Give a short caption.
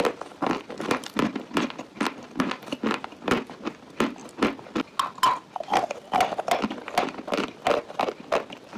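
Dry Turkestan white clay being bitten and chewed.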